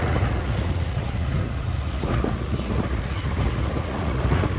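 Honda Transalp motorcycle running steadily while being ridden, its engine rumble mixed with wind buffeting the microphone.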